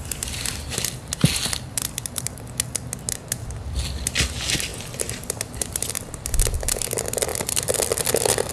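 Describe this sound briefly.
Campfire of split kindling and dry leaves crackling and popping steadily as it catches.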